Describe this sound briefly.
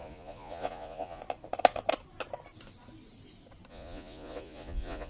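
Small screwdriver tightening the fixing screws of a plastic fan-regulator plate into a wooden switchboard: light scraping and scattered clicks of the screwdriver tip in the screw heads.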